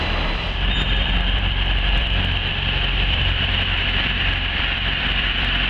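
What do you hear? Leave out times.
Steam locomotive in a station, with a steady hiss of escaping steam over a low rumble.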